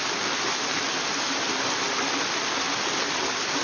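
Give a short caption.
Waterfall pouring down a rock face: a loud, steady rush of falling water and spray.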